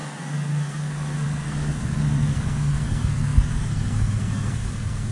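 A low, steady engine-like hum with a deep rumble that builds about a second in and stays.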